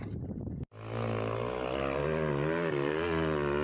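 About a second of rough, wind-like noise, then after a sudden cut a motorcycle engine running hard under load as it climbs a steep dirt slope, its pitch wavering up and down.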